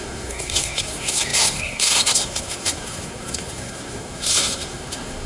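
Frozen pineapple chunks on a 2x2 puzzle-cube core scraping and crackling as the layers are twisted by hand. The faint rustling scrapes come in clusters, the loudest about one and a half seconds in, with another short one later.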